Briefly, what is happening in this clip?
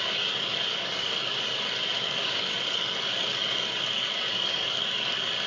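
Metal lathe spindle coming up to speed.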